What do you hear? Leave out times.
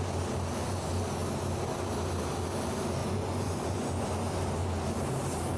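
A paint spray booth's ventilation runs with a steady low hum and rush of air, under the hiss of an Iwata LPH-80 gravity-feed spray gun laying down candy paint.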